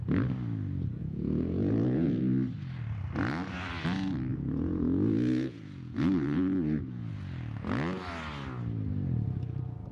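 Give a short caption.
Gas Gas MC450F motocross bike's single-cylinder four-stroke engine being ridden hard, revving up and backing off over and over, its pitch rising and falling with the throttle, with a few sudden sharp bursts.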